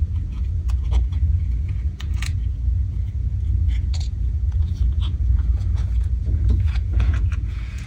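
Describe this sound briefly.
Hands handling small beads and paper craft pieces on a work table: faint scattered clicks and light rustling over a steady low hum.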